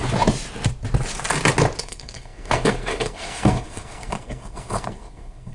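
Box cutter slicing the plastic wrap and tape on a cardboard mailer, then the plastic wrap being torn and peeled back, crinkling and crackling irregularly. One sharp crack stands out about three and a half seconds in, and the crinkling grows quieter near the end.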